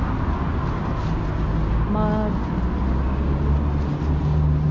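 Street traffic: a steady low rumble from road vehicles, swelling near the end as one passes close. A brief pitched tone sounds about two seconds in.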